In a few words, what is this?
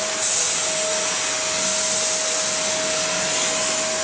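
vacuum cleaner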